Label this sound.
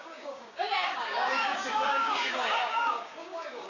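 voices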